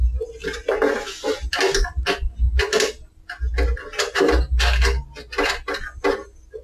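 Irregular metallic clicks and taps, about two or three a second, as a mounting bracket's bolts and square nuts are fitted and hand-tightened against a metal conveyor frame.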